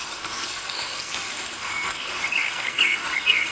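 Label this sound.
birds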